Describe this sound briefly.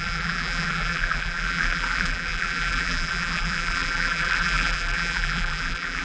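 Racing kart's engine running hard through an autocross run, its pitch wavering up and down with the throttle.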